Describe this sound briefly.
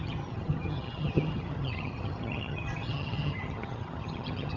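Small birds chirping, many short calls, some sliding downward, repeated throughout over a steady outdoor background hum. A few low thumps stand out.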